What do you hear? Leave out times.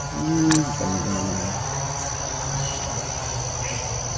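Steady, high-pitched drone of insects in the surrounding vegetation.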